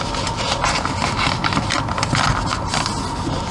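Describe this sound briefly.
Origami paper being folded and creased by hand: faint, irregular crinkles and rustles with short, sharp creasing clicks as the folds are pressed down.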